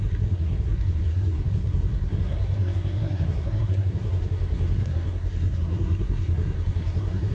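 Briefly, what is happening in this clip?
Polaris side-by-side UTV engine running at low trail speed, heard from inside the cab, its pitch rising and falling as the throttle is worked.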